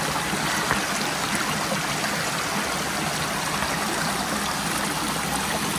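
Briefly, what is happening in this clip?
A stream running steadily, a constant even rush of water.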